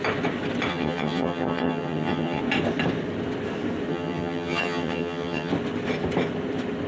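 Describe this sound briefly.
A table knife sawing through a toasted grilled cheese sandwich.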